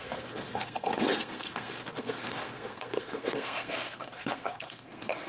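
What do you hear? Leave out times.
A plastic bag of bell housing bolts crinkling as it is handled and pulled out of a small cardboard box, with scattered light clicks and taps from the box and bolts.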